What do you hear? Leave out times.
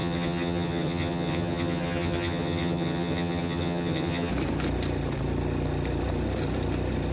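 ATV engine running steadily under way, its pitch rising and falling a little with the throttle, with scattered clicks and knocks over the drone.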